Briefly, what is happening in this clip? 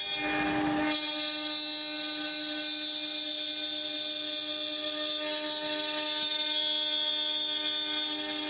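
CNC router spindle milling a 25 mm aluminium block: a loud, steady whine of several level tones.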